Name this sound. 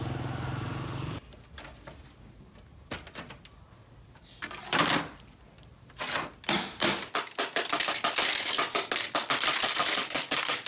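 broken glass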